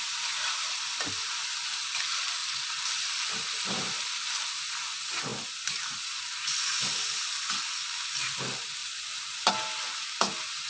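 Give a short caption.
Oncom and chilli sauce sizzling steadily in a metal wok, with metal utensils scraping and knocking against the pan as the mixture is stirred.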